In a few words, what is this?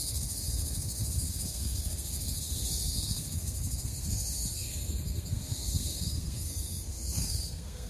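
cicada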